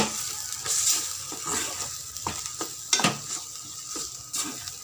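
Ground masala paste sizzling in oil in a steel pot while a spoon stirs it in, with irregular scrapes and clinks of the spoon against the pan about once a second.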